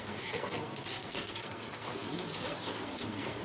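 Soft voices talking quietly, with scattered small clicks and knocks and one sharper click near the end: the low murmur of a small audience and performers between songs.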